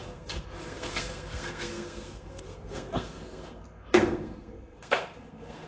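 A few scattered knocks and scrapes of handling inside a boat's engine compartment, the loudest about four seconds in, over a low steady background hum.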